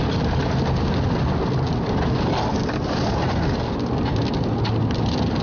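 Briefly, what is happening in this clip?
Car interior while driving through rain on a wet road: a steady hum of engine and tyres, with scattered raindrops ticking on the windshield and body.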